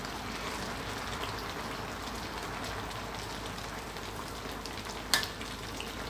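Coconut-milk curry boiling in a steel wok, a steady bubbling hiss, while a metal spatula stirs through it. One sharp clack of the spatula against the wok about five seconds in.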